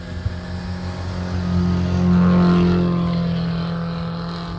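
Off-road 4x4 engine revving under load as the vehicle ploughs through deep snow, building to its loudest about halfway through and then easing off.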